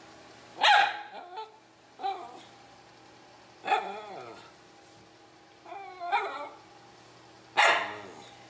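A miniature poodle barking and whining, begging for food: two sharp, loud barks, about half a second in and near the end, with shorter whining yips between them.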